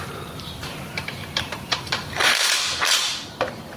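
Cordless impact tool running a 10 mm bolt tight on the engine in two short bursts, about two and a half and three seconds in, after a few light clicks.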